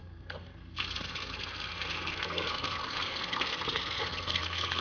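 A stream of water from a hose pours and splashes into a plastic tub of water, starting about a second in. It is pushed by a small electric pump that runs only while its push button is held. A low steady hum runs underneath.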